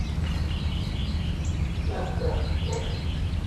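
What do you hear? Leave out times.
Outdoor background: a steady low rumble with small birds chirping now and then.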